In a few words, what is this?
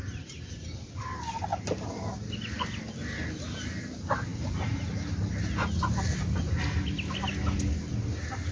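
chicken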